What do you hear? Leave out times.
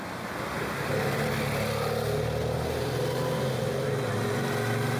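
A motor vehicle passing on the road.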